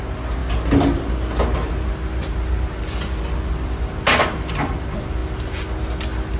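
Handling noise at a steel welding table: light metal clicks and knocks as gloves go on and the electrode holder is picked up, with one sharp clank about four seconds in, over a steady low hum.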